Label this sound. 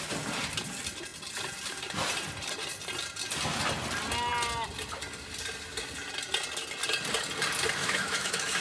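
water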